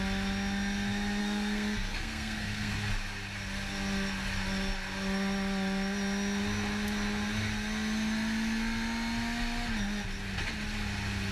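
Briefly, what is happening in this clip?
Race car engine heard from inside the cockpit, pulling hard with a note that climbs slowly under load.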